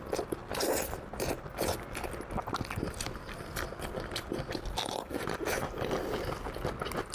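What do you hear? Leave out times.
A person eating close to the microphone: repeated biting and chewing of food, with many short, sharp, irregular crunches and clicks.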